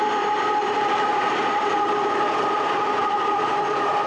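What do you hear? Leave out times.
An 81 class diesel-electric locomotive and three more diesels hauling a container freight train, growing louder as they approach, with a steady high whine over the engines' rumble.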